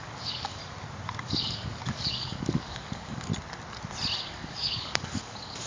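A dog gnawing on a wooden stick: irregular cracks and crunches as its teeth bite into the wood, with short scratchy scraping sounds in between.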